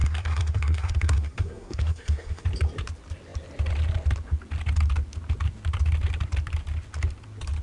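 Typing on a computer keyboard: quick runs of key clicks with short pauses between them.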